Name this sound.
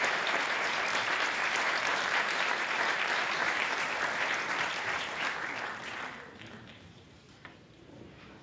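applause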